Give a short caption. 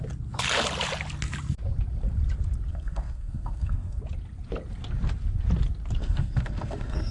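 Lake water slapping against a fishing boat's hull, with a low steady hum and wind noise.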